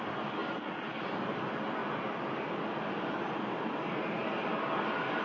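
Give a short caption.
Boeing 787-9 Dreamliner's jet engines at low taxi thrust: a steady, even roar that holds level throughout.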